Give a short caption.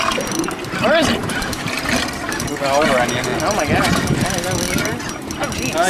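Water lapping against a small boat's hull, with faint voices now and then.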